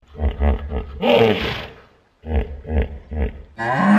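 A large animal's deep call in two bouts of rapid pulses, with a louder, higher cry in the middle of the first bout.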